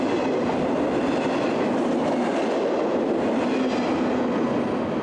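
Freight train of garbage container cars rolling past on the rails, a steady loud noise of steel wheels on track that eases a little near the end as the train moves away.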